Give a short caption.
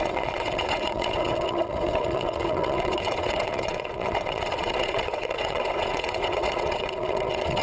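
Steady rumble of mountain bike tyres rolling over a dirt trail, with wind buffeting a handlebar-mounted GoPro, and small knocks here and there as the bike goes over bumps.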